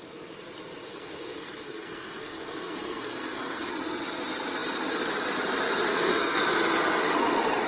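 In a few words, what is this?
RC car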